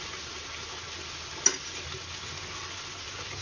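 Monkfish and cherry-tomato sauce simmering in a pan, a steady sizzling hiss over a low hum, with a light click about one and a half seconds in and another near the end.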